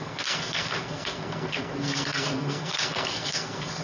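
Paper record sleeve rustling and crinkling as a vinyl LP is handled and slid out, in about half a dozen short, sharp rustles.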